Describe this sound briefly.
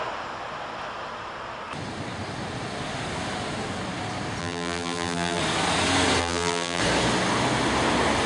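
Street traffic.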